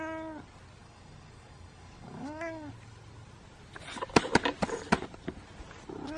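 A kitten meowing three times, each a short call that rises and falls, the calls spread a few seconds apart. Between the second and third meows comes a brief cluster of sharp clicks and rustling, the loudest sounds here.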